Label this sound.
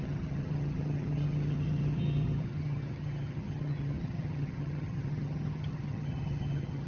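ambient rumble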